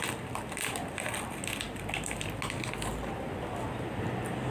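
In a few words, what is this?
packet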